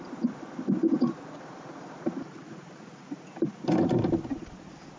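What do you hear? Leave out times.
Bench drill press motor running steadily while drilling through a 6 mm thick solid copper bar.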